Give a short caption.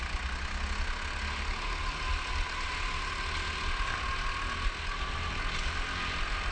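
Go-kart engine running under throttle, heard from on board, its pitch rising and falling as the kart speeds up and slows through the corners. A heavy low rumble runs underneath.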